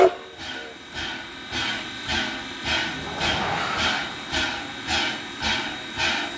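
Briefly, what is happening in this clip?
2-8-0 Consolidation steam locomotive, No. 93.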